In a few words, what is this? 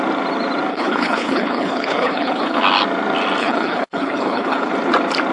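birds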